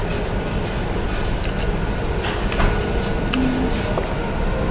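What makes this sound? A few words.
handling noise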